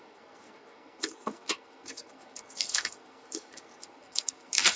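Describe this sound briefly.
Plastic bag and wrap crinkling and rustling in irregular bursts, with small clicks, as hands rewrap a batting helmet.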